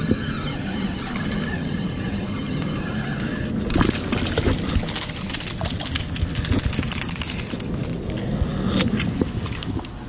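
Spinning reel being cranked as a hooked speckled trout is reeled in, with the fish splashing and thrashing at the surface in a rapid run of sharp splashes from about three and a half seconds in until near the end. A low wind rumble on the microphone runs underneath.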